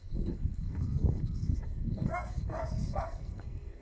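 A dog barking three times in quick succession a little past the middle, over a steady low rumble of wind and handling on the microphone.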